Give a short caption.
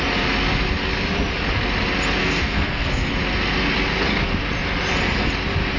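Volvo timber lorry's diesel engine running steadily.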